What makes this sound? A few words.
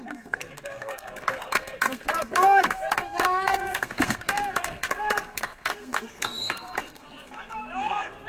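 crowd and whistle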